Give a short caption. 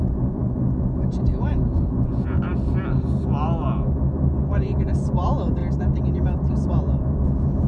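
Loud, steady low drone of a car cabin on the move: engine and road noise heard from inside the vehicle.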